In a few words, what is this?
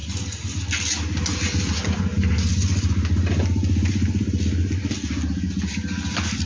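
engine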